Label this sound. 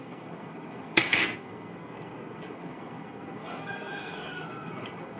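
scissors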